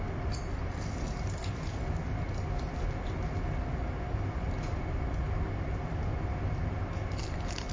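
Steady low rumble and faint hum inside a passenger train carriage, with short, scattered crackles of a crisp packet and crisps being crunched.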